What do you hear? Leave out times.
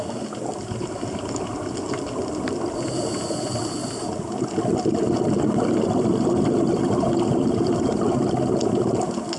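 Scuba diver breathing through a regulator underwater.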